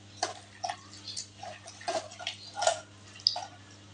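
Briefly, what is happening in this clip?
A hand squeezing and mashing chicken blood mixed with bread in a steel bowl: about ten soft, irregular wet squelches, working the mixture until no lumps remain.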